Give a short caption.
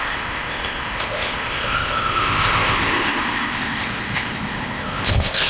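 Road traffic passing.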